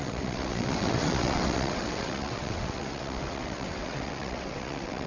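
Sea surf washing onto the shore, a steady rushing that swells to a peak about one and a half seconds in and then eases back.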